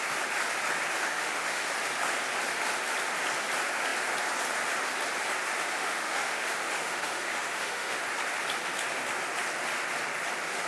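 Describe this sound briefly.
A large audience applauding: dense, steady clapping that keeps up at a constant level without letting up.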